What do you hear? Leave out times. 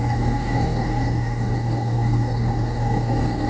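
Steady drone inside the cabin of a McDonnell Douglas MD-83 taxiing, its tail-mounted Pratt & Whitney JT8D turbofans at low thrust: a strong low hum with a steady mid-pitched whine over an even hiss of air, holding level without spooling up.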